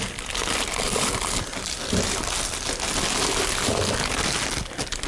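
Clear plastic wrap crinkling and crackling as it is pulled off a stand mixer's head, with a louder crackle near the end.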